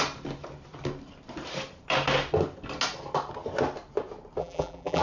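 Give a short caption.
Irregular knocks, taps and short rustles as a The Cup hockey card tin and its cardboard sleeve are handled, set down on a glass counter and the tin's lid is lifted off.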